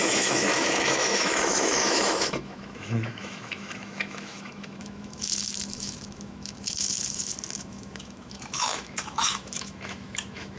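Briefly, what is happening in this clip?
Close-mic eating sounds.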